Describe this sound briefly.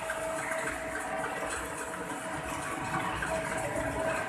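Petha gudai machine (for piercing ash gourd cubes) running steadily as cubes are fed through: a constant motor-driven whirr and hiss with a steady hum-like tone.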